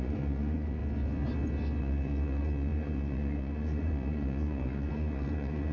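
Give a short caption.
Jet airliner cabin noise beside the wing-mounted turbofan engine in flight.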